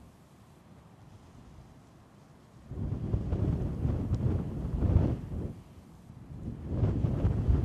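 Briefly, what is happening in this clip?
Wind buffeting the microphone in gusts: a low rumble that swells and drops.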